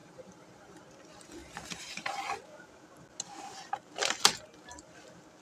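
Plastic bag of foil-wrapped chocolates rustling and crinkling as it is handled, in a few short bouts, with a cluster of sharp crackles about three and a half seconds in.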